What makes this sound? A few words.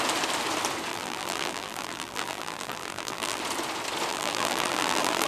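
rain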